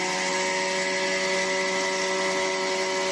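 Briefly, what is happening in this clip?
Sujata mixer grinder's motor spinning up.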